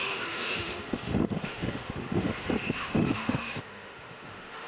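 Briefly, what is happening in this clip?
Yamaha DT 125 two-stroke single-cylinder dirt bike running and revving unevenly as it rides past close by, with repeated thumps.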